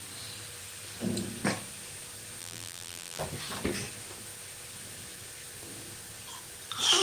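Steady low hiss with a few short, soft knocks and rustles, the loudest one near the end.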